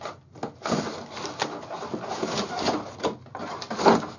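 A cardboard packaging insert being worked loose and pulled out of a box: irregular scraping, rubbing and knocking of cardboard on cardboard, loudest about four seconds in.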